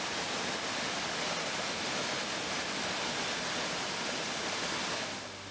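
Waterfall rushing down rock and splashing into a rocky pool in a steady, even wash of water noise, easing off a little near the end.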